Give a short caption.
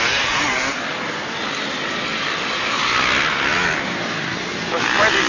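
Several enduro dirt bikes riding past one after another, their engines revving up and down through the gears.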